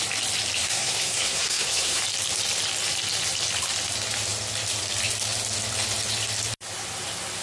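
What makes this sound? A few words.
frying food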